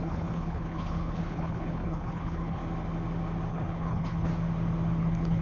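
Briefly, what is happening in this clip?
School bus's rear-mounted diesel engine idling with a steady hum, heard from inside the passenger cabin.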